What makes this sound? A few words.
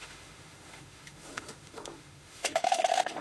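knife chopping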